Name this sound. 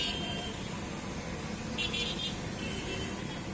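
machinery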